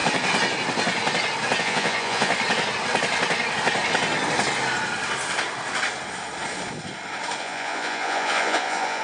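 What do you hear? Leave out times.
Horn of a WAP-7 electric locomotive, its last note dropping in pitch as the engine passes.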